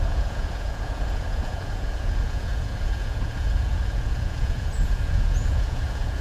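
Steady low rumble of wind on the microphone, with two faint high chirps about five seconds in.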